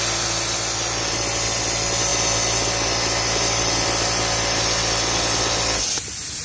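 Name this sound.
sewing machine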